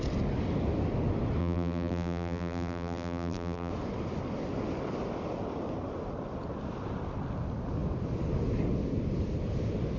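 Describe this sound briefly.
Heavy surf breaking on a steep pebble beach and washing back over the stones, the noise swelling and easing from wave to wave, with wind buffeting the microphone.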